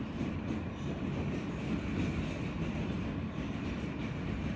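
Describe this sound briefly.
R160B subway car heard from inside, running along the track: a steady, loud rumble of wheels on rail, with irregular clicks from rail joints.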